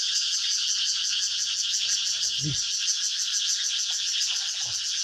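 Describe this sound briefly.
Dense chorus of insects in a forest, a steady, fast-pulsing high buzz.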